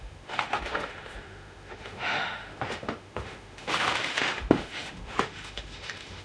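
Packaging rustling and crinkling in irregular spells as hot chocolate mix sachets are handled, with a few sharp clicks; busiest about halfway through.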